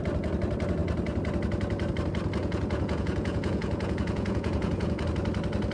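Small fishing boat's engine running steadily, with a fast, even pulse.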